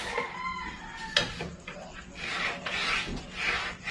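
Hand rubbing strokes across a phenolic plywood board's surface, repeated about once or twice a second, with a sharp click about one and a half seconds in.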